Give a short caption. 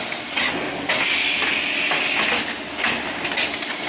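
Fully automatic plastic blister edge-folding machine running, with constant clicking and clacking of its moving parts.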